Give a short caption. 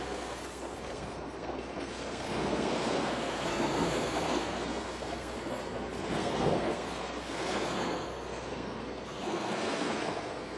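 Sea waves breaking on a shore.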